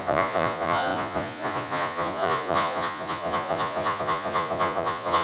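Cleavers chopping on thick wooden chopping blocks: a fast, even run of knocks throughout.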